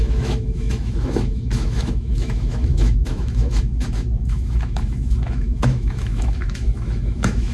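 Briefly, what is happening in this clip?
Soap-soaked sponges squeezed by hand in a stainless steel bowl of thick soapy lather.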